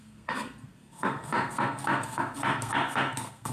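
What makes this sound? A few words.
chopping, frying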